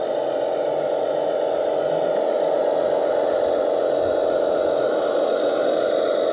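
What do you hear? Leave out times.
Radio-controlled model Raupenschlepper Ost tracked truck driving.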